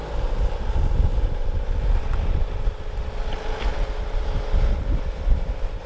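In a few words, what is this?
wind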